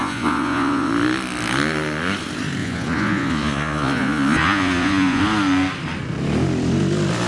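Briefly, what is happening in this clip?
Enduro dirt-bike engines revving up and down under load, one bike after another, with pitch rising and falling through throttle changes.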